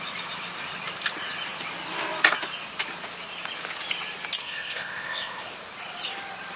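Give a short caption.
A flock of broiler chickens chirping and clucking, with scattered sharp clicks and a steady low hum underneath.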